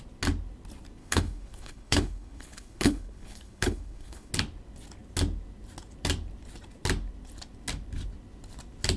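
Rigid plastic toploader card holders clicking as they are taken one at a time off a stack and set down on a pile: a light, sharp click a little under once a second.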